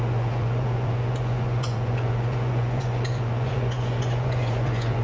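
Wire whisk clicking and tapping against the inside of a non-stick pan as it stirs a thin cornstarch-and-coconut-milk mixture, with light irregular clicks from about a second in. Under it is a steady hiss and a low hum.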